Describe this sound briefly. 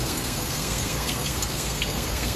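Heavy rain pouring steadily onto a flooded parking lot and parked cars, an unbroken hiss of falling water.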